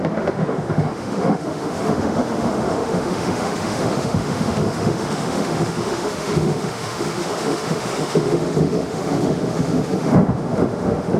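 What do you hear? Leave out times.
Thunderstorm: rain falling steadily with thunder rumbling almost without a break.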